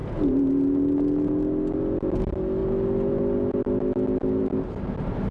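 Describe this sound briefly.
Ford Focus ST's turbocharged four-cylinder engine, heard from inside the cabin under hard acceleration.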